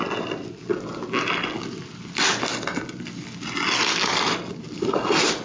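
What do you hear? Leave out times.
Shipping packaging being torn open and crinkled by hand, in irregular bursts of tearing and rustling broken by a few short pauses.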